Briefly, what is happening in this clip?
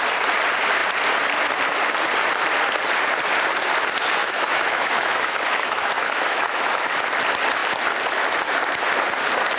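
Congregation applauding in a church: a long, steady round of clapping that holds at one level throughout.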